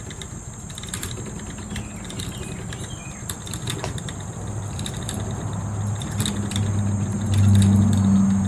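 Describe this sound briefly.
Wooden treadle spinning wheel running as raw wool is spun, its wheel and treadle giving irregular light knocks and clicks.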